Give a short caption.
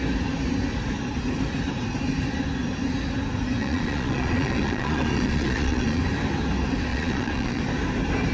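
Empty coal cars of a freight train rolling past.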